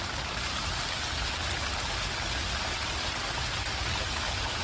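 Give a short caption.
Steady rain falling during a thunderstorm, with the patter of individual drops ticking through it.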